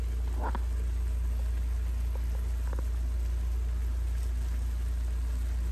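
Instant ramen broth simmering in a pan, bubbling and crackling steadily with a few faint pops, over a steady low hum.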